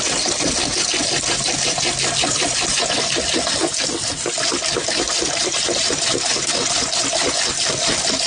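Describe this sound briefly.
White vinegar poured steadily from a plastic jug into a plastic tub, splashing over a rusty crankshaft, filling the tub to soak off the rust.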